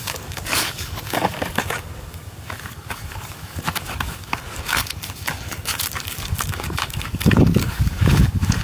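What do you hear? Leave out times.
Disposable plastic lighters clicking and clattering as they are pulled out of their plastic tray and dropped onto a pile on cardboard, with plastic packaging crinkling.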